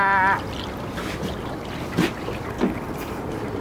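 A man's drawn-out, wavering exclamation in the first half second. Then steady wind and river-water noise with a few faint knocks.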